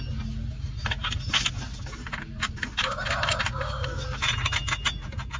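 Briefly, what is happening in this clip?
Metal hand tools and parts clinking, tapping and scraping against a truck's undercarriage, in scattered short clicks, over a steady low hum.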